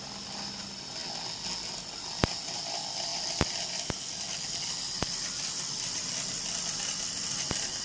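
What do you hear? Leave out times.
Hornby SR Terrier model locomotive running along OO-gauge track: a steady high whirr from its small electric motor and wheels.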